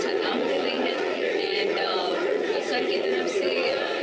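Chatter: several people talking at once, with no one voice standing out clearly.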